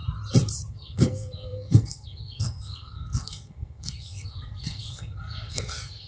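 Kitchen knife scoring a crucian carp's scaled back on a wooden cutting board: a faint, regular series of short crisp scratching cuts through skin and scales, some with a light knock of the blade on the board, about one cut every two-thirds of a second.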